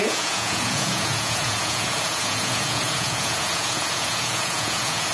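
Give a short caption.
Chopped onions, peanuts and green chillies sizzling in hot oil in a steel kadhai, stirred with a slotted steel spoon while the onions fry toward translucent.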